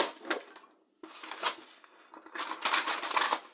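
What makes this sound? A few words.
screws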